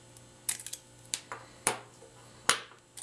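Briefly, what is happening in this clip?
Thin foil cable shield being peeled, crinkled and snipped off an HDMI cable with small cutters.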